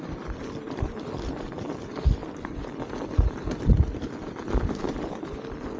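Electric bike riding through snow: tyres crunching over the snow steadily, with several short low thumps, the loudest about three and a half seconds in.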